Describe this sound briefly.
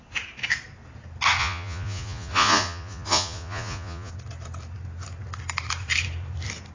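Eggs being cracked and separated by hand over glass bowls: sharp taps of eggshell against glass and small clicks and crackles of shell.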